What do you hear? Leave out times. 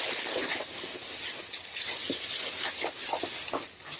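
Thin clear plastic bag crinkling and rustling as it is twisted and pulled off an air fryer.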